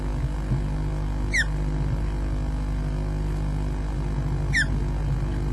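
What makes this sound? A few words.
osprey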